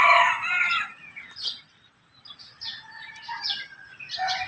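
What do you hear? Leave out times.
Small birds chirping in the trees.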